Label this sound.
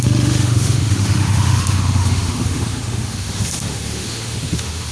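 plants rustling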